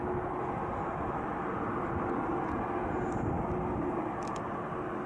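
Boeing 747-400 freighter's jet engines running at taxi power. It makes a steady, even jet noise with a constant low hum.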